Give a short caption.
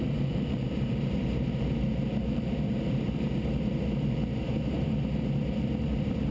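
Race car engine heard from inside the cockpit, running hard on track.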